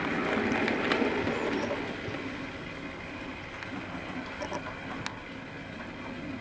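Model railway train running on the layout track: motor hum and wheels clicking over the rail joints, fading steadily as it pulls away, with a single sharp click about four and a half seconds in.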